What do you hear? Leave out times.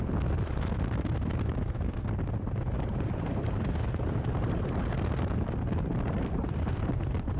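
Kawasaki Versys 650's parallel-twin engine running steadily under way, with heavy wind buffeting on the microphone.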